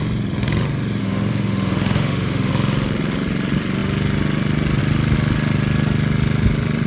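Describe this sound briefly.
A steady engine drone runs throughout.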